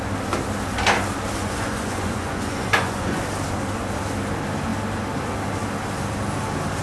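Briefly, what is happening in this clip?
Steady background noise with a low hum, broken by a few brief knocks.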